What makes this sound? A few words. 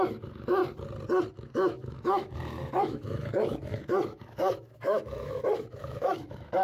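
dog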